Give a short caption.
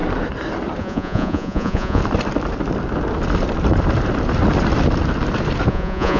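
Mountain bike descending fast on a dirt trail: wind rushing over the camera's microphone and tyres rolling over the ground, with frequent knocks and rattles from the bike over bumps.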